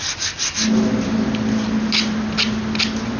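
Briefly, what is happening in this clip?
A tapered wooden stick being sanded by hand.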